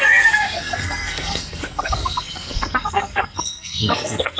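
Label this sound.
rooster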